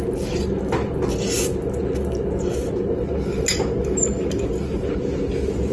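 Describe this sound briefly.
Someone eating pancit canton noodles: a metal fork clinks and scrapes against a ceramic bowl in short, sharp taps.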